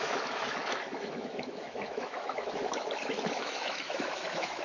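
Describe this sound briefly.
Water churning in the propeller wash of a Torqeedo Ultralight 1103 electric outboard pushing a fishing kayak, with the wake splashing off the hull.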